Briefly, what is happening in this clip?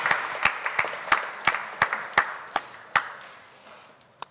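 Audience applauding.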